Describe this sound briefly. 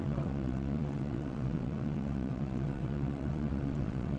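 Cabin noise of a Boeing 737-800 taxiing, heard from inside over the wing: its CFM56-7B turbofans run at low taxi power as a steady low rumble with a few steady tones.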